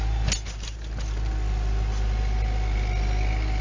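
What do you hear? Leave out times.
Kubota 7040 tractor's diesel engine running steadily under load while pulling a three-furrow plough through the soil.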